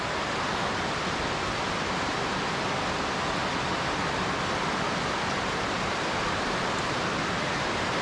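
Heavy rain falling on a pond's surface, a loud, even hiss.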